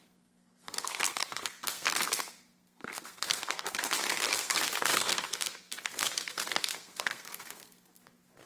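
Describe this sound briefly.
Plastic snack bag crinkling and rustling in loud bursts as it is handled and takoyaki-ball puffs are shaken out onto a plate, after a few faint clicks earlier on. A low steady hum runs underneath.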